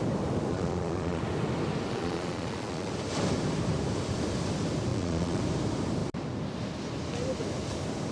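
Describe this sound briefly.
Ocean surf.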